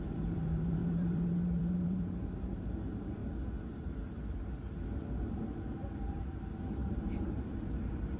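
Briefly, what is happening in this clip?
Boeing 737-900ER cabin noise while taxiing, heard from inside the cabin: a steady low rumble from the idling CFM56-7B engines and the rolling airframe.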